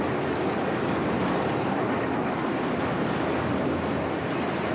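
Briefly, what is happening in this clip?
Areca nut processing machine running steadily and loudly, with faint scattered ticks over a continuous mechanical din.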